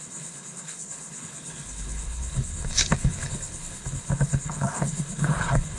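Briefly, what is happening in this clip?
Steady high-pitched chirring of insects.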